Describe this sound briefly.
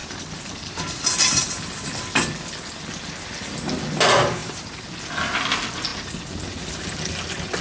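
Chicken legs sizzling in hot lard in a cast-iron pan, with a glowing coal laid in the fat.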